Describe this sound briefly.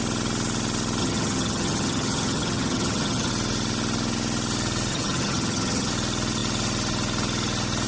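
Engine-driven homemade circular sawmill running steadily while its big blade rips through an old waru (sea hibiscus) log.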